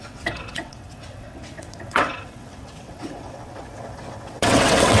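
Mostly quiet, with faint light clicks and one sharp tap about one and a half seconds in. Near the end a steady sizzle starts suddenly: squid adobo sauce simmering down in the wok.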